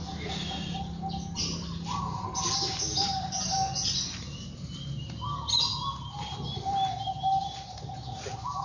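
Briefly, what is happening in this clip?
Birds singing.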